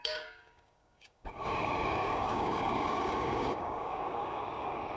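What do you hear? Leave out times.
A few ringing metallic clinks as a small propane tank and torch wand are handled.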